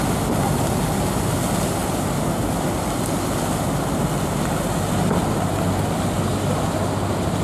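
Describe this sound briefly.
Water rushing steadily over the lip of a cascade fountain.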